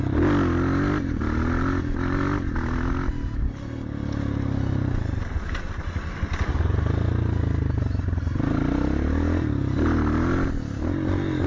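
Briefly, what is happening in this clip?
Dirt bike engine running under way, its pitch rising and falling over and over as the throttle opens and eases off, with the bike rattling and clattering over a rough track.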